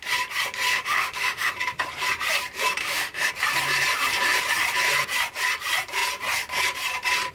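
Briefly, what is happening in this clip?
Hand file worked back and forth over cast aluminium in rapid strokes, with a steady ringing note from the metal under the rasping.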